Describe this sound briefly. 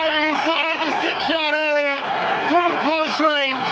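Voices talking over a steady background of crowd noise, as in a broadcast sports clip.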